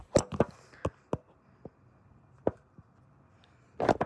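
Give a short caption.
Sharp knocks and taps close to the microphone as a phone camera is handled and propped up on a tabletop.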